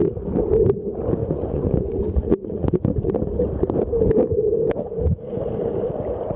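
Muffled underwater water noise picked up by a submerged camera: a steady low rumble with scattered sharp clicks.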